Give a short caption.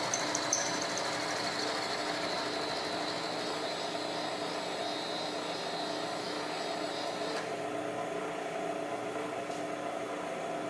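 Precision Matthews PM-935TV vertical mill running a half-inch end mill at about 800 RPM, side-milling steel on a light 10-thousandths pass.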